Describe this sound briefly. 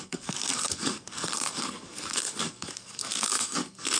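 Airy slime in a plastic tub being poked and squeezed by hand, crackling and popping as trapped air breaks.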